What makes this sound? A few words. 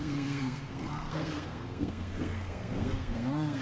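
motorcycle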